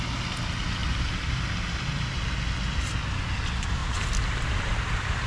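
Steady low background rumble with a few faint short clicks.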